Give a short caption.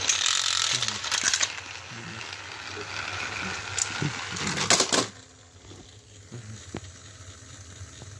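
Two battery-powered toy train engines running head-to-head on plastic track, their motors and gears whirring and rattling as they push against each other.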